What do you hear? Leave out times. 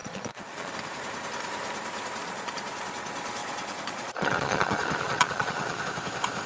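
Engines of asphalt-surfacing machinery running steadily.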